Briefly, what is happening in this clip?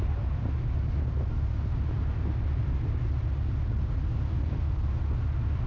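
Steady low rumble on board a passenger ferry under way: engine and water noise, with wind buffeting the microphone.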